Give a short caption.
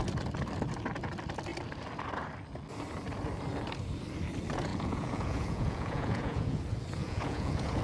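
Downhill mountain bike ridden fast over a rough trail: continuous tyre noise with frequent clattering knocks from the bike over bumps, and wind buffeting the action-camera microphone.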